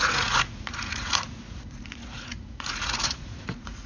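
Palette knife scraping glitter paste across a plastic stencil on card, in three short strokes: near the start, a little over a second in, and about three seconds in.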